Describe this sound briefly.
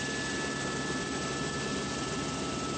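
Helicopter engine and rotor noise from inside the cabin: a steady drone with a faint, steady high whine over it.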